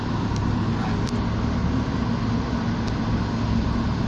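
Steady engine hum and road noise heard from inside a moving car, with an even low drone throughout.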